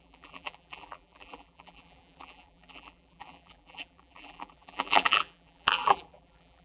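Small metallic clicks and scrapes of a screwdriver turning a terminal screw on a 12 V blade fuse box. Then a few louder clatters and a sharp click as the screwdriver is set down and the loose screw drops onto the wooden board.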